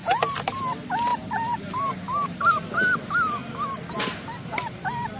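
Young puppy whimpering in distress, a rapid run of short, high crying yelps, about three a second, as it calls for help while stuck in a pile of branches.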